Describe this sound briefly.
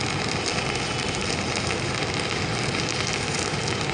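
Stick-welding arc from a BTEC MMA-200 Mini inverter welder burning a 3.2 mm electrode, set at its maximum current for that rod size.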